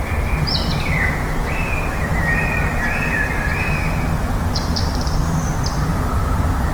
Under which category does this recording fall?
Soundscapes > Nature